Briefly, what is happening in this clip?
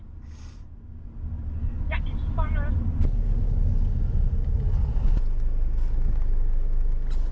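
Low, steady rumble of a police patrol car on the move, heard from inside the cabin.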